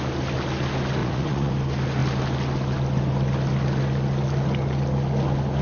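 Lake water lapping and splashing gently, with a steady low hum underneath that grows slightly louder over the first couple of seconds.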